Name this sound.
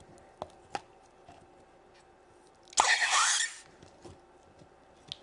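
noisy putty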